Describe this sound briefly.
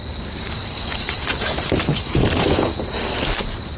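Dry leaves rustling and a few dull knocks as a dead white-tailed doe is hauled up and laid across a plastic sit-on kayak.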